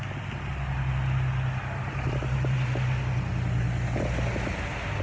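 A steady low motor hum, like a vehicle engine running, that drops slightly in pitch near the end, with a few faint ticks.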